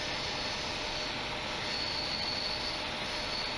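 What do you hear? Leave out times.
Steady running noise inside a moving passenger train carriage: the rumble of the train on the rails with a constant hum underneath.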